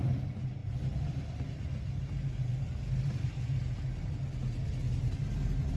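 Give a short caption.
Classic cars' engines running as the cars roll slowly past at low speed.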